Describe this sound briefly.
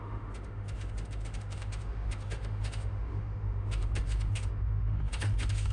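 Film soundtrack: a low steady drone swelling louder throughout.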